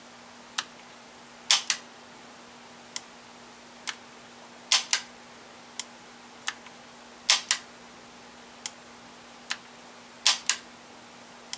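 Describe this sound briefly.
Stainless Colt Python .357 revolver's action being cycled in single action, the hammer thumb-cocked again and again to check its timing.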